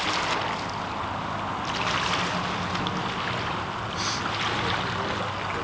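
Steady wind and surf noise at the shore, with a faint low hum underneath.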